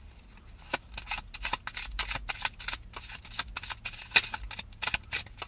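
A deck of cards being shuffled and riffled by hand: a run of light, irregular clicks and snaps of card edges.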